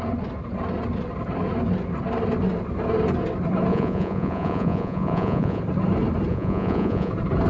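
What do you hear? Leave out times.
Belt-driven electric motor and generator rig running steadily: a continuous machine hum with several held tones over rushing mechanical noise.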